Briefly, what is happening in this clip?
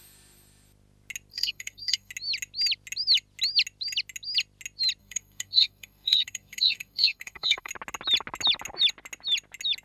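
Toy bird chirping.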